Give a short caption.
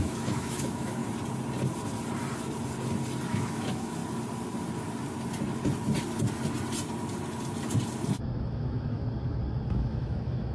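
Steady hum of running shop equipment, with a constant high tone and a lower one under it, and scattered light knocks and handling noises as a finish is wiped onto the ash tabletop with rags.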